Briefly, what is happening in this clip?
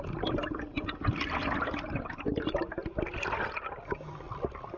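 Sea water sloshing and gurgling close to the microphone in uneven surges.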